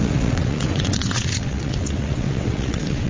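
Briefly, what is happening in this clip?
Mussel shells clicking and crackling as a cluster of mussels is handled and pulled apart, over a steady low rumble of wind on the microphone.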